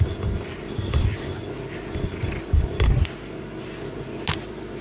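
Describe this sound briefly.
A cat rubbing and bumping against the camera makes a series of dull low thumps.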